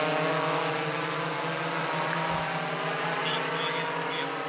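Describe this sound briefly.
Six-rotor drone hovering overhead.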